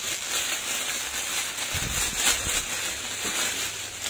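Clear plastic packaging bag crinkling and rustling steadily as it is handled and a jacket is pulled out of it.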